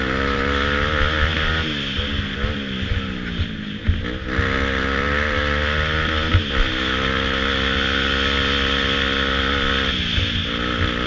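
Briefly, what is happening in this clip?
Youth ATV's engine, heard from on board, revving hard under racing throttle, its pitch climbing and dropping again and again as the rider accelerates and backs off.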